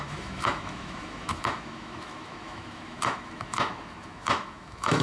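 Chef's knife chopping walnuts on a plastic cutting board: about nine sharp knocks at an uneven pace, the last two in quick succession near the end.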